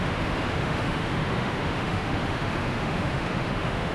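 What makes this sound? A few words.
waterfall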